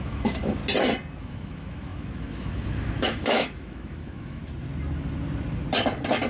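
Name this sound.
metal clinking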